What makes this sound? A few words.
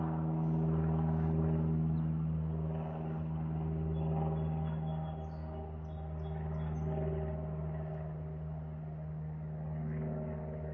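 engine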